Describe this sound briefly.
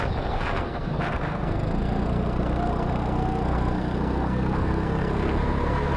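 Go-kart engine running hard under the seat while the kart accelerates down a straight, its pitch climbing steadily, with heavy wind buffeting on the onboard microphone. The sound is loud and distorted.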